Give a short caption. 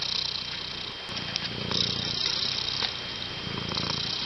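Domestic cat purring steadily.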